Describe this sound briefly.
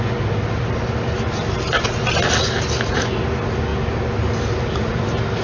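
Brown cardstock being folded and creased along its score lines by hand.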